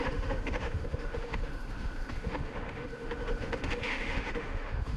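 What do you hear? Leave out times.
Wind buffeting the microphone and knobby tyres rolling over a dirt trail, with the clatter and rattle of a Yeti SB6 full-suspension mountain bike over bumps on a descent.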